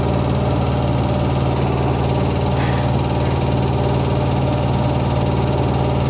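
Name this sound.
washing machine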